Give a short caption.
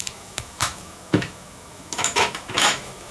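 K'nex rods clicking into plastic K'nex connectors by hand.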